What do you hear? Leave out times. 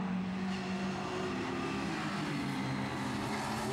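Rally car engines running hard, their pitch climbing and dropping again and again as they accelerate and change gear.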